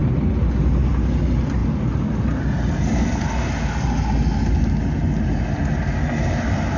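Engine and road noise inside the cab of a moving truck: a steady low rumble with a hiss over it.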